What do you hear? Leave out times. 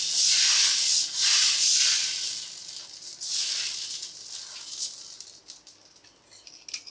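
Wheat rava dosa batter sizzling on a hot iron dosa tawa as it is ladled on and spread around with the ladle.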